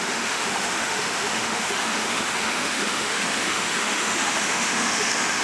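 Shallow, rocky mountain creek running over stones and small spills between boulders: a steady, even rush of water.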